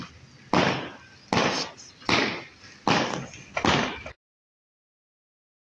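Shoes stamping on a paved yard in formal marching steps, a firm stamp about every 0.8 s, six in all, then cut off abruptly a little past four seconds in.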